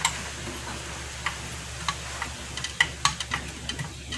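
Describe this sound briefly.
Light, irregular metal clicks and taps as a long screwdriver turns a screw on a portable butane stove's burner assembly, over a steady low hum.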